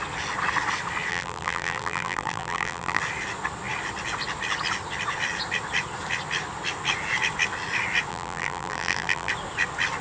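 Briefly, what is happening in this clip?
Mallards and domestic ducks quacking, a quick run of many short quacks.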